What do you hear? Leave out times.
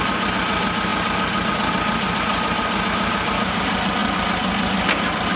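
The D-21 two-cylinder air-cooled diesel of a homemade tractor running steadily at idle with a regular low beat.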